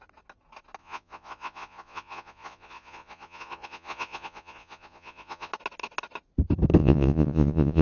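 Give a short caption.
Nylon-faced hammer tapping a joint onto a car driveshaft.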